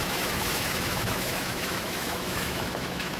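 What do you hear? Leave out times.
Water rushing and splashing as a car's front wheel drives through a shallow stony mountain stream, with a low engine note underneath and a few sharp knocks of stones under the tyres. Wind buffets the microphone.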